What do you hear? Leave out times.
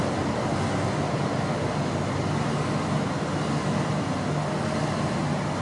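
A steady low ambient drone with held bass tones under a noisy hiss.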